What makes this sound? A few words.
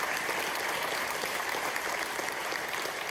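audience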